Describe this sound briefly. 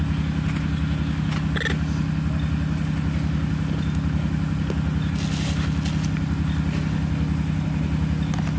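Steady low mechanical hum, like a motor or engine running without a break, with a faint regular throb; a few brief faint squeaks and clicks sound over it.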